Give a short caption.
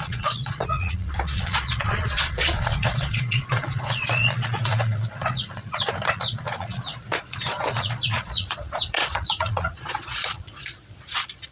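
Sharp clicks and knocks of a motorcycle's plastic side fairing being unclipped and handled.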